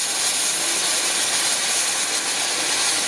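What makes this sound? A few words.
steam locomotive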